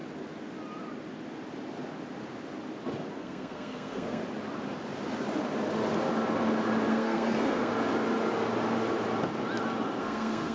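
Churning, rushing water as motorboats ride through rough canal waves, with a bow rider's engine running at a steady pitch and growing louder from about five seconds in as the boat passes close, then easing off near the end.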